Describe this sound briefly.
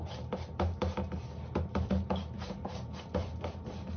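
Hands pressing and pinching tart-shell dough into a fluted metal tart tin on a countertop.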